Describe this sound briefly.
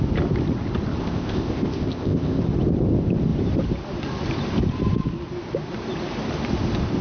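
Wind buffeting the microphone in a low, gusting rumble, with choppy reservoir water lapping and a few faint ticks.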